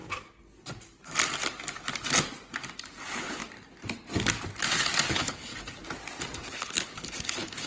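Vacuum-sealed plastic wrap and brown packing paper crinkling in irregular bursts as they are handled with gloved hands.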